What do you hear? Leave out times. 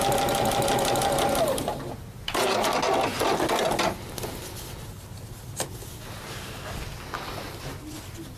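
Juki sewing machine stitching.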